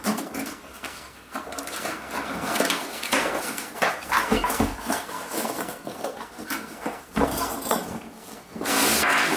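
Cardboard box being handled and opened: repeated knocks and rustles of the cardboard and its flaps, then a longer scraping rustle near the end as the padded tripod case is slid out of the box.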